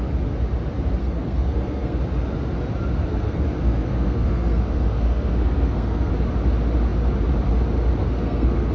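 EH500 electric freight locomotive hauling a container train slowly past: a steady, deep rumble of the locomotive and wagons on the rails.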